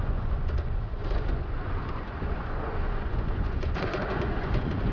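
Wind rumbling and buffeting on the microphone while riding an electric bike at speed: a steady, loud, low roar, with a few sharp clicks about four seconds in.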